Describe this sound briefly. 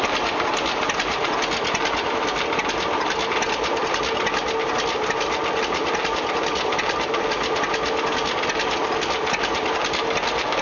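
John Deere 70 tractor's two-cylinder engine running steadily, heard up close, with a fast, even mechanical clatter.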